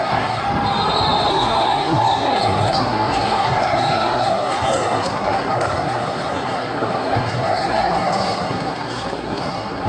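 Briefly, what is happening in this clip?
Basketball bouncing on a hardwood gym floor during play, mixed with players' and spectators' voices calling out across the gym.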